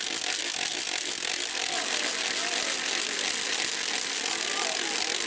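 Several wooden matracas (hand ratchets) being whirled, a dense, continuous rapid clattering, with voices faintly heard underneath.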